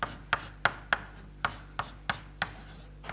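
Chalk writing on a blackboard: a quick run of sharp taps and short scratches, about three a second, over a faint steady hum.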